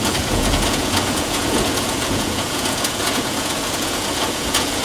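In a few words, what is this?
rain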